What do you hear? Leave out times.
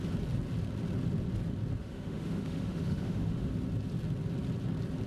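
Car driving along a wet road, heard from inside the cabin.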